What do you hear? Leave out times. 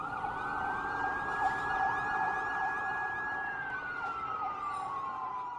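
Emergency vehicle sirens, several at once: a fast warbling yelp under slow wails that rise, hold and fall away.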